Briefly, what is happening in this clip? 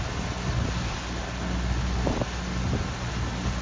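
Motorboat engine running steadily at low speed as a low drone, with water washing along the hull and some wind on the microphone.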